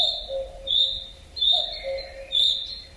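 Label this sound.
chaffinch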